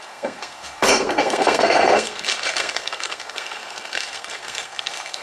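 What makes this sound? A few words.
plastic bag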